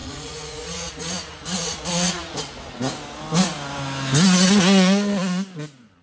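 Yamaha YZ125 single-cylinder two-stroke dirt bike revving up and down through the gears as it rides toward and past, loudest about four and a half seconds in, then dropping away quickly as it rides off.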